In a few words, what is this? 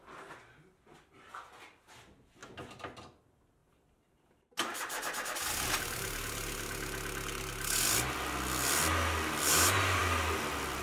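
car engine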